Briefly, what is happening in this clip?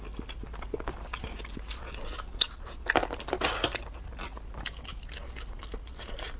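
Close-miked eating.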